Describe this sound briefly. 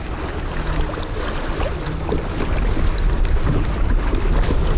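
Strong wind buffeting the microphone and choppy waves slapping around a kayak on rough open water.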